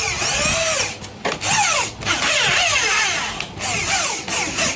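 Electric drill driving a screw into a plywood shelf board, run in several short bursts with brief pauses, its motor whine rising and falling in pitch as the trigger is squeezed and eased.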